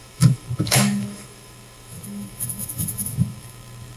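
Light handling sounds from the metal mechanism of a Sony OA-D34V 400k floppy drive being cleaned of old grease with a cotton swab: two small clicks about half a second apart near the start, the second louder, then faint scratchy rubbing and a single soft tick.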